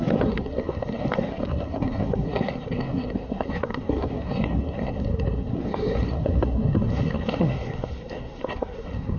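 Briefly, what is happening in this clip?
Mountain bike rolling fast over rocky, stony singletrack: a steady low rumble of tyres on rock and gravel, with frequent sharp clicks and knocks as the bike rattles over stones.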